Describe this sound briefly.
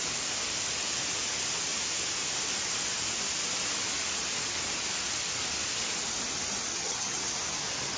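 Mantayupan Falls, a tall waterfall, pouring into its pool: a steady, even rush of falling water.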